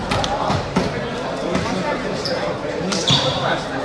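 Volleyball rally in a sports hall: a few sharp, echoing smacks of the ball being hit, with players shouting and voices around the court.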